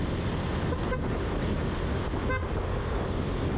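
Steady wind and road noise from a scooter being ridden, with two short horn beeps, a faint one about half a second in and a clearer one about two seconds in.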